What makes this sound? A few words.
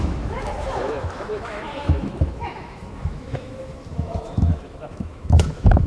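badminton racket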